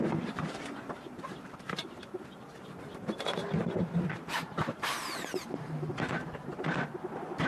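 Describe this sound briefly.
Wood chisel cutting a notch into a wooden chair rail: a run of sharp knocks and cracks as chips split away from the wood.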